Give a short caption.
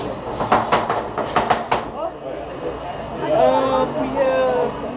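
3 lb combat robots, a drum spinner and a vertical-blade spinner, hitting each other in the arena with sharp clattering impacts.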